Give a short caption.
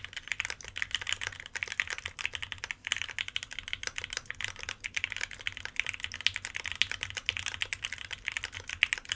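Typing on a Finder Works Tengu gasket-mount mechanical keyboard with an aluminium plate, lubed Gateron Mink linear switches and DMK Vintage keycaps.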